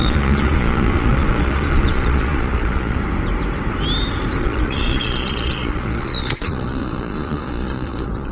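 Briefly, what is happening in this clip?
Boeing 737 airliner's jet engines on its takeoff run, a deep rumble that fades steadily away as the jet climbs out. Small birds chirp repeatedly over it.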